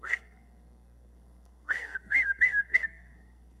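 A man whistling with his lips the way one calls a dog or other animal to come: one short rising whistle near the start, then a quick run of four chirping notes about two seconds in.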